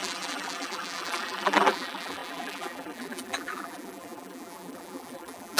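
Cans and tableware being handled on a wooden table: a soft knock about one and a half seconds in, a few light ticks, and two sharp clinks near the end, over a faint steady hiss.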